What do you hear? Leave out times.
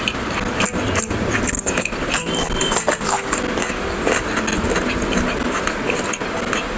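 Close-miked eating sounds of a person chewing fried fish eaten by hand: a dense, irregular run of small wet clicks and smacks.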